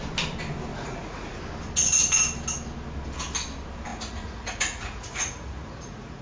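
Chrome-plated metal parts of a toilet flush valve's handle assembly clinking and clicking against each other as they are handled and taken apart in gloved hands: a scattering of short knocks, the loudest cluster about one and a half seconds in.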